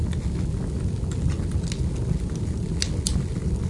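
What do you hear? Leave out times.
Steady low rumbling ambience with scattered sharp crackles and pops.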